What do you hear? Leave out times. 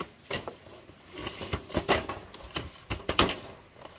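Dry palm-leaf thatch rustling and crackling as it is handled and stepped on, with a few separate sharp knocks of bamboo poles.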